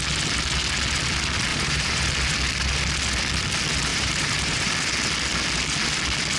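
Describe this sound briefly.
Heavy wind rush on an outside-mounted action camera on a BMW 1M at track speed, with the car's engine and tyres droning low underneath.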